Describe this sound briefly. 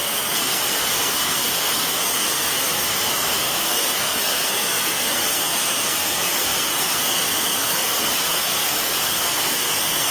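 Steady, unchanging high hiss with no separate sounds in it.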